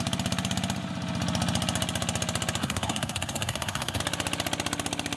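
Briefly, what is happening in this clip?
Walking tractor's single-cylinder diesel engine running loud under load as it pulls a disc plough through the soil, with a rapid, even chugging beat.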